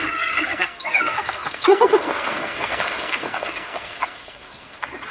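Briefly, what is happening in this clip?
African wild dogs twittering.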